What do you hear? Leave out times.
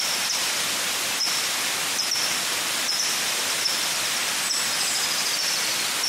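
Small birds calling over a steady outdoor hiss.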